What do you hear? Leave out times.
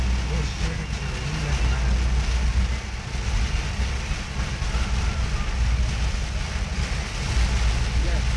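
Inside a car driving through heavy rain on a wet highway: a steady low road and engine rumble under a continuous hiss of rain and tyre spray.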